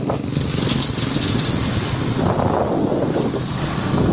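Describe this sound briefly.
Motorcycle riding over a rough, half-repaired gravel road: the engine runs steadily under a constant clatter of tyres and bodywork rattling over loose stones.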